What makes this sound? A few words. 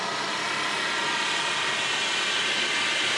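scraper engine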